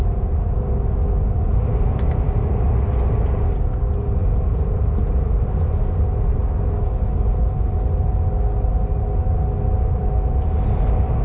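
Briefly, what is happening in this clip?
KTX high-speed train heard from inside the passenger carriage while running.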